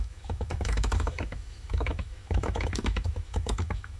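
Typing on a computer keyboard: two runs of quick key clicks with a short pause in the middle.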